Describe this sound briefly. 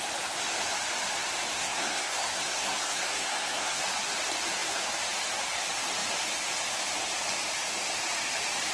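Waterfall splashing into its pool: a steady rushing hiss with no breaks.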